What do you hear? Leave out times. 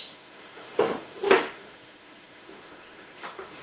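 Intermittent clinks and taps of a metal measuring spoon against a bowl and container while measuring out xanthan gum.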